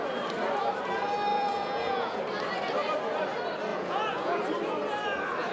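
Crowd chatter: many people talking at once, a steady babble of voices with no single speaker standing out.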